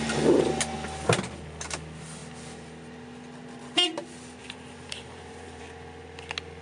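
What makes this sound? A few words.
truck engine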